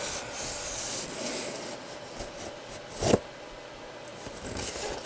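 Cardboard box being opened and handled: low rubbing and scraping of cardboard, with one short knock about three seconds in.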